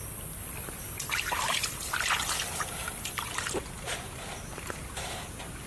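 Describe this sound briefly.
Shallow stream water sloshing and splashing as a snake's body is rinsed and handled in it.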